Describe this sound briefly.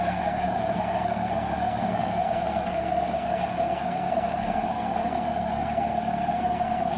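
Compact tractor engine running steadily at an even pitch as the tractor moves slowly.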